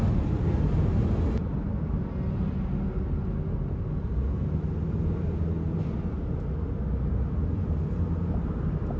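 Steady low rumble of cars rolling slowly in a line, heard from inside a following car. Right at the start the tail of an engine revving up fades out, and faint engine notes come and go under the rumble.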